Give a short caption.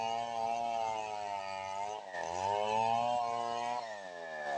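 Large home-assembled two-stroke chainsaw running hard while ripping lengthwise through a long felled log. The engine speed sags and recovers several times as the chain bites into the wood.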